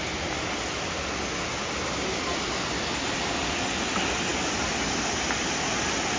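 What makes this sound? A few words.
waterfall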